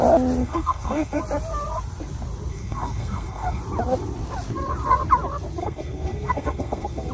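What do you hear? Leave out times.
A flock of chickens clucking, many short calls coming one after another.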